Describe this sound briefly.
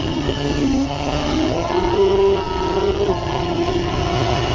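Kawasaki ZX-10R 1000 cc inline-four motorcycle engine in a single-seat racing prototype, revving hard under full throttle.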